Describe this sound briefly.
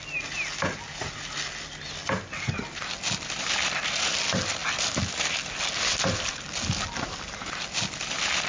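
Cleaver chopping soft roasted green peppers on a thick wooden chopping block.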